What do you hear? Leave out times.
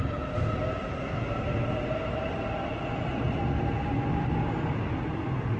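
Seoul Subway Line 7 electric train pulling out of an underground station, its traction motors whining in several tones that rise slowly in pitch as it accelerates.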